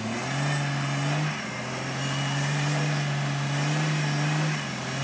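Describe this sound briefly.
A 4x4's engine revving up and down over and over.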